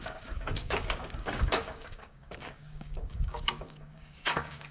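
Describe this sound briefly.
Irregular knocking and scraping of tools as a hole is cleaned out, with short bursts of hissing noise.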